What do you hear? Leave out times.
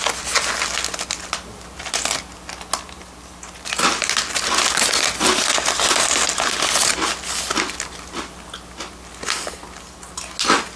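Plastic snack packets crinkling as they are handled, in bouts with short quiet gaps.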